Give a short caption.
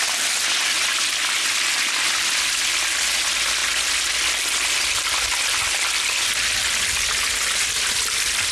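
Chicken pieces deep-frying in hot oil in a cast-iron cauldron, with a steady, even sizzle and crackle of bubbling oil.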